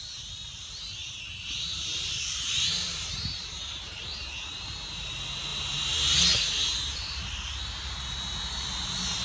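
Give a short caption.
SKRC Q16 toy quadcopter's small electric motors and propellers whining in flight, the pitch wavering up and down as the throttle changes.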